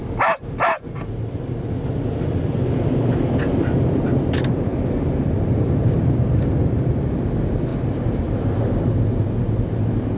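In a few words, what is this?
dog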